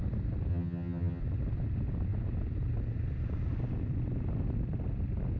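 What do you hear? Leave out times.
Suzuki Intruder VS800's 805 cc V-twin engine running steadily while the motorcycle is ridden at an even speed.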